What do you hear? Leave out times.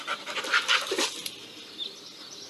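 Recorded dog sounds from a virtual Labrador retriever in Google's 3D augmented-reality view, played through a phone's speaker: scattered barks.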